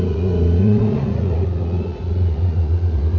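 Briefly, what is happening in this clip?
A lifted off-road pickup's engine revving in deep snow. Its pitch climbs, holds, drops and climbs again several times before settling to a steadier run.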